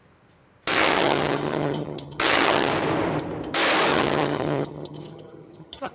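Three shots from a Barrett M82A1 semi-automatic .50 BMG rifle, about a second and a half apart and starting about half a second in. Each shot booms and echoes hard in an indoor range and is followed by high metallic ringing, and the echo fades into small clinks near the end.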